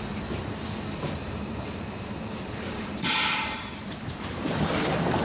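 Hamburg U-Bahn DT3 train at a station, a steady rumble and hiss. About three seconds in there is a single sharp metallic clang that rings on for about a second. Near the end the noise swells and there is one more click.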